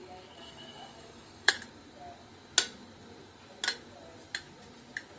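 A metal spoon clinking against the side of a metal cooking pot while cooked biryani rice is lifted and turned. There are about six sharp clinks, roughly a second apart, and the ones in the middle are the loudest.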